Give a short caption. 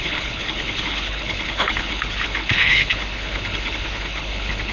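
Puppies at play.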